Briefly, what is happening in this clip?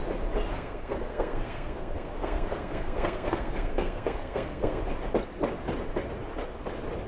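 Passenger railcar wheels rolling over the track: a steady rumble and rattling clatter, with short high-pitched wheel squeaks a few times.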